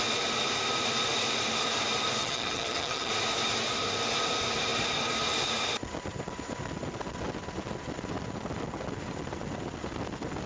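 Jet engine running steadily with a high whine over a loud rush of noise, which cuts off abruptly about five and a half seconds in to a quieter, lower steady rumble.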